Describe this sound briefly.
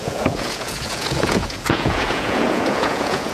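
Wind buffeting the microphone in a steady rumble, with scattered knocks and taps as the plastic cover of a rooftop AC unit is set down and fitted on the van's metal roof.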